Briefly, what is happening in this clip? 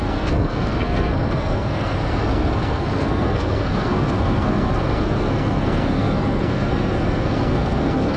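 John Deere tractor towing a fertilizer spreader across a field: steady engine noise mixed with the clatter of the spreader's drive belts and chain.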